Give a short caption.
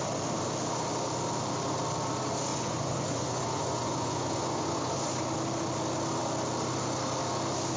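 Plasser & Theurer 09-32 CSM track tamping machine running steadily as it rolls slowly past on the rails, its diesel engine giving a constant hum.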